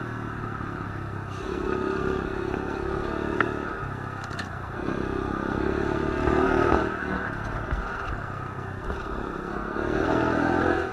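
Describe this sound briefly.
125cc pit bike's single-cylinder engine revving up and down as it is ridden over a dirt trail.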